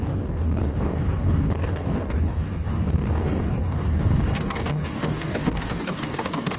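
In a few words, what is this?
building implosion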